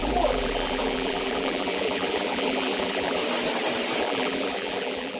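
Countertop blender running steadily as it purees cucumber and lemon into juice, its motor hum fading near the end.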